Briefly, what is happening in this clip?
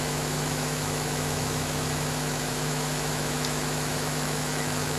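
Steady hiss and electrical hum from a live microphone and sound system.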